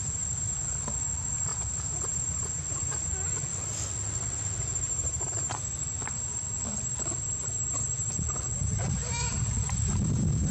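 Outdoor ambience of a steady, high-pitched insect drone over a low rumble, with faint, scattered short squeaks from macaques and a brief pitched call near the end.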